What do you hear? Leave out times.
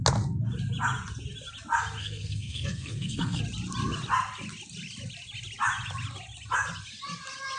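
A flock of ducklings peeping and chattering at the feed tray and waterers.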